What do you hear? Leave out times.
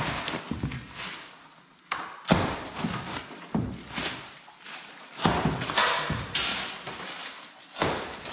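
Plastic wrap and cardboard packaging being cut and torn off boxed car-lift parts.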